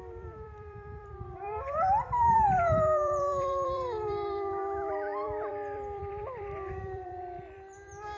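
Several grey wolves howling in chorus: long, overlapping howls held at different pitches, with one voice rising steeply about two seconds in and then sliding slowly down.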